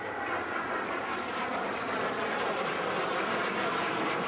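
Kawasaki T-4 jet trainers flying overhead: a steady rushing jet-engine noise that swells just as it begins and then stays loud.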